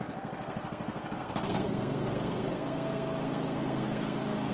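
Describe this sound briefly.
Gas engine of a Woodland Mills HM130 Max portable band sawmill. It comes on suddenly, runs at a low idle.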